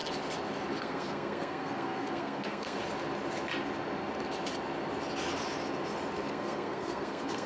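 Glossy pages of a large photobook being turned by hand: soft paper rustles and a few light flicks, over a steady faint hum.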